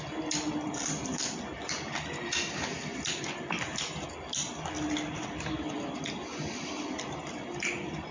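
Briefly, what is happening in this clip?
Close-up eating sounds: raw lettuce leaves being bitten and chewed, with irregular crisp crunches and wet mouth sounds.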